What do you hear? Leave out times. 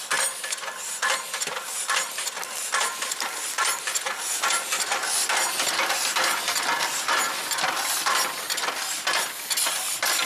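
Home-made twin-cylinder compressed-air locomotive, its tractor hydraulic rams driven through spool valves from a welding gas bottle, getting under way.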